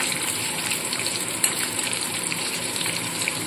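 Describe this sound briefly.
Boiled eggs frying in hot mustard oil in a kadai: a steady sizzle.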